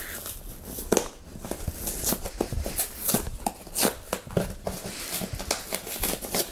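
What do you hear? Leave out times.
Corrugated cardboard shipping box being pried apart by hand: an irregular run of crackling, scraping and tearing of cardboard and packing tape.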